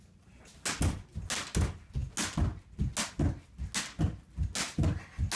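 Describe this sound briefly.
Jump rope skipping on a wooden floor.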